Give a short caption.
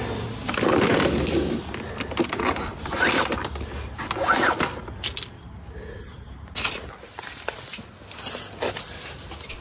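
Handling noises of a charging adapter plug and its cable: scattered clicks, knocks and scrapes.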